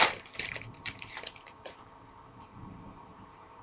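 A baseball card pack wrapper crinkling and tearing as the pack is opened. It is loudest in one burst at the start, then a few sharp crackles follow over the next two seconds before it goes quiet.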